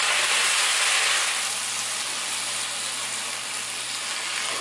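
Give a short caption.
Sweet potato leaves and vegetables sizzling as they are stir-fried in a hot cast-iron skillet, with a wooden spatula clicking and scraping against the pan in bursts.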